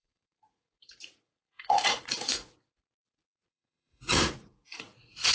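Red double-lever hand corker at work on a glass wine bottle: a cluster of clicks and knocks about one and a half seconds in as it is fitted over the bottle neck. Near the end come two loud, short sounds about a second apart as the levers drive the cork in and the corker comes off.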